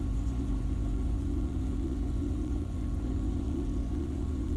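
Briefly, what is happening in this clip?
Wind buffeting the microphone over choppy water, with a faint engine hum beneath.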